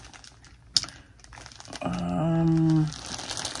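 Crinkling and rustling of a yarn ball's packaging and label as it is turned in the hands, with a sharp click about a second in. A drawn-out, steady hummed "hmm" runs for about a second in the middle while the label is read.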